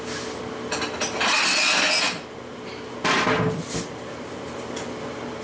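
Kitchenware being handled: a clattering scrape lasting under a second about a second in, then a shorter knock about two and a half seconds in, over a steady low hum.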